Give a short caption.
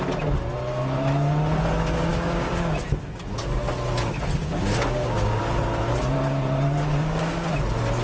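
Rally car engine heard from inside the cabin, revving hard and rising and falling in pitch with gear changes and lifts on a gravel stage, with sharp clicks of gravel striking the car.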